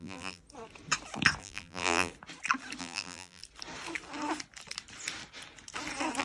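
A white Persian cat eating wet cat food off a spoon, with quick, irregular wet chewing and lip-smacking clicks. A brief louder noise comes right at the start.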